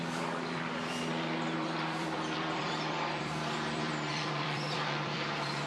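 A steady low machine hum holding a few even tones, over a constant hiss.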